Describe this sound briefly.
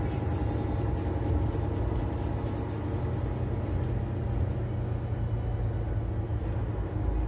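Steady low rumble of a moving vehicle's engine and tyres, heard from inside the cab.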